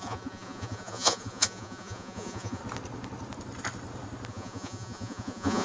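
ATV engine running at low speed with a steady low throb, two sharp clacks about one and a half seconds in, and the engine revving up briefly near the end.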